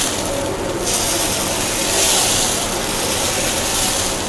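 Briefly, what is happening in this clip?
Semolina (rava) uttapam batter sizzling on a very hot tawa as it is ladled on and spread into a round. The hiss comes in waves with the spreading strokes and slowly dies down.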